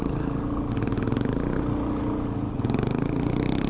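Suzuki DRZ400E's single-cylinder four-stroke engine running steadily under light throttle as the dirt bike rolls along a loose dirt trail, heard up close from the bike.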